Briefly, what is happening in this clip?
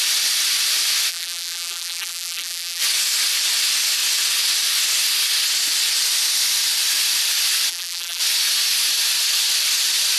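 Marinated chicken pieces sizzling steadily as they cook, an even hiss that does not let up.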